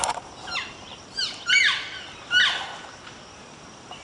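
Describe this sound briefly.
Elk cows and calves mewing and chirping.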